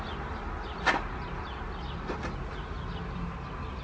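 Steady low rumble of street traffic, with a sharp click about a second in and a fainter one a little over two seconds in.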